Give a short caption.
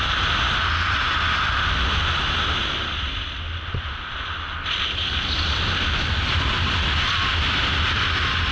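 Wind rushing over a GoPro's microphone during a parachute descent: a steady noise with a low rumble that swells and eases in several gusts.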